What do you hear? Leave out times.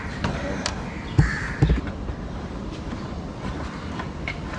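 Crows cawing in the background while work goes on at the car's front end.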